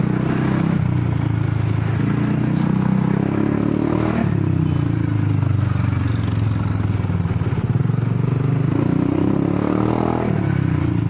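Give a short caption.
Honda Forza 300 scooter's single-cylinder engine running through an exhaust the rider says has cracked. Its pitch rises and eases back again and again with short throttle openings.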